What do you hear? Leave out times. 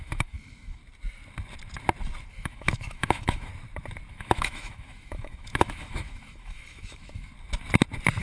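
A free-runner's footfalls, scuffs and hand contacts on roof tiles and stone, picked up close on a body-worn action camera: irregular knocks and scrapes.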